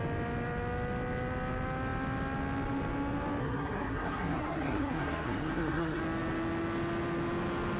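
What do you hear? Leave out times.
Sport bike's inline-four engine running at highway speed under heavy wind rush.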